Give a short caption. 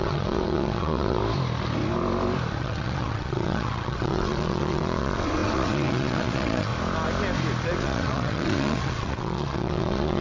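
Small-bore two-stroke enduro dirt bike engine, heard close up from the rider's on-board camera, its pitch rising and falling over and over as the throttle is worked.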